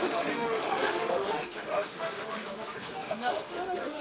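Indistinct chatter of a small group of people talking over one another, with no single voice standing out.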